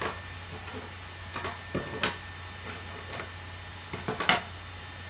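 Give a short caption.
A handful of faint clicks and taps of plastic K'nex pieces being handled and set down on a wooden tabletop.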